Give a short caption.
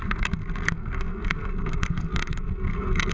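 Wheeled rig rolling fast over a rough dirt trail: a steady rumble with constant rattling clicks.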